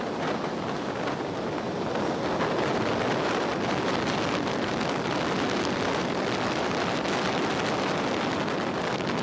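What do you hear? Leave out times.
Steady wind rush over the microphone of a moving motorbike, with the bike's engine and road noise underneath.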